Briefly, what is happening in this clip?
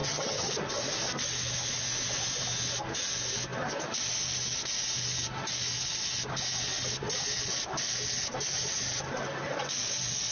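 AC TIG welding arc on aluminum: a steady buzzing hiss with many short breaks where the arc drops out.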